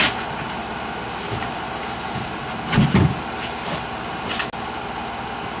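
Plastic rocker gaming chair rocking and knocking on carpet as a Border Collie puppy jumps against and pushes it: a clatter of knocks at the start and a louder double knock about three seconds in.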